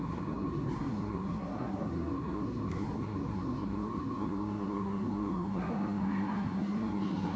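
Steady electrical hum made of a few fixed low tones, with a slight rise in hiss about five and a half seconds in.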